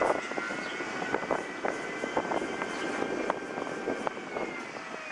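City background noise with a steady high-pitched whine in two tones that drift slightly in pitch, and scattered short sharp taps.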